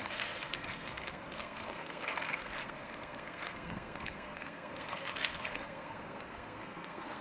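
Clear plastic bag crinkling and crackling as it is handled, in scattered short rustles.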